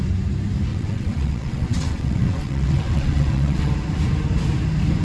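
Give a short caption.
Tram running with a steady low rumble that grows slowly louder.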